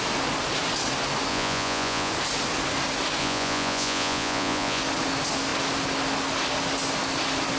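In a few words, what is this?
printing machine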